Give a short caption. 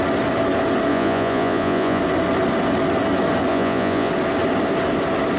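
Large Monarch engine lathe running steadily under power with a pulley spinning in its chuck: a constant mechanical drone with a few held tones from the motor and gear drive.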